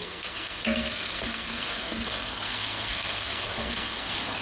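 Chopped bell peppers sizzling in hot clarified butter with frying onions in a cast-iron cocotte, stirred in with a wooden spoon. The frying is a steady hiss, with a few light knocks of spoon on pot about a second in.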